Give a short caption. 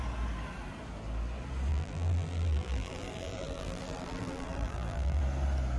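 City street traffic: cars driving past on the road, their engine and tyre noise swelling and fading as each one passes.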